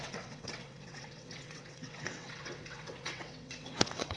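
Pit bull chewing and licking raw meat, a run of small scattered clicks and crackles, with one sharp click about four seconds in.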